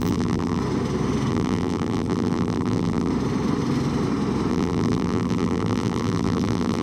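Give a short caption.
Engines of farm machinery in a muddy rice paddy running steadily, as tractors get ready to pull out a stuck combine harvester.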